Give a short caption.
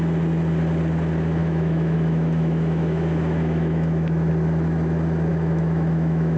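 Saab 340 turboprop engine and propeller heard from inside the cabin beside the engine during the climb.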